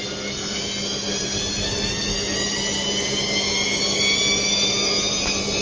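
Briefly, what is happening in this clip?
Logik front-loading washing machine spinning up in its spin cycle: the drum motor's whine rises steadily in pitch and grows louder as the drum gathers speed, over a steady low hum.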